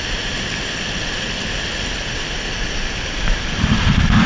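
Small woodland stream's water rushing steadily over a little drop. Low uneven thumps and rumble come in near the end.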